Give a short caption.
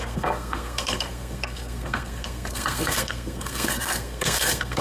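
Scrubbing on the solder side of a freshly recapped amplifier circuit board.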